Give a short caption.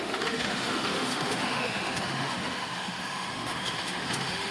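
Diesel engine of heavy earthmoving machinery running under varying load, its note shifting up and down, with scattered sharp clicks and clanks.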